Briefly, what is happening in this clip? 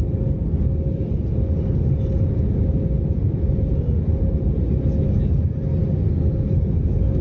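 Airbus A320 cabin noise in the climb after takeoff, heard from a window seat: a steady, even roar of the engines and airflow with a constant hum-like tone above it.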